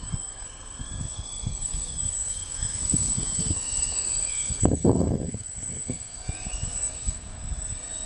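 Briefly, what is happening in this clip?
Parkzone S.E.5a RC model biplane's electric motor and propeller whining as it flies, the pitch rising and falling as it turns and passes, with wind buffeting the microphone in gusts.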